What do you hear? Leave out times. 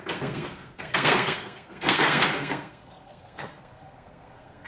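Workshop items being moved about.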